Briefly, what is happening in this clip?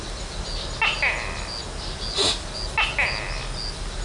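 Forest animal calls.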